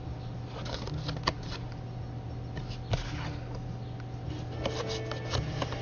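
Playing cards being handled: a few light snaps and slides of the cards about half a second in, once again near the middle, and a quick cluster near the end, over a steady low hum.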